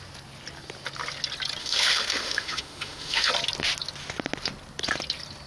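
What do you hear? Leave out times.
Water splashing and trickling in a metal cooking pot as hands wash food in it, in several short separate bursts.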